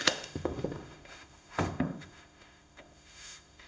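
Handling noise from a resin-inlaid walnut slab and a quartz clock movement on a workbench: a few sharp clicks at the start, then a couple of soft knocks about two seconds in, otherwise near silence.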